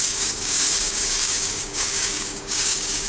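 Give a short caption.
Thin plastic bag and bubble wrap rustling and crinkling continuously as they are handled and pulled off a part.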